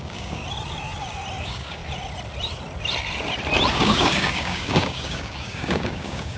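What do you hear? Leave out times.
Remote-control rally car driving hard on loose dirt, its motor whining up and down as it accelerates and the tyres scrabble and spray dirt.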